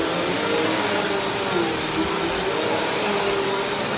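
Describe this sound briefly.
Bagless upright vacuum cleaner running on carpet: a steady high motor whine over a lower hum that rises and falls in slow waves.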